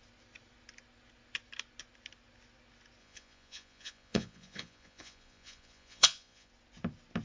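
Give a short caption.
Hand screwdriver and hard plastic parts clicking and knocking as screws are driven to fasten a thermoformed AR-15 magazine holder to a black plastic mounting plate.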